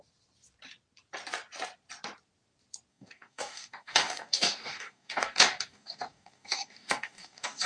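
Toy paper money crinkling and rustling as an African grey parrot grabs and works the bills with its beak, in irregular scrunching bursts that grow busier and louder about four seconds in.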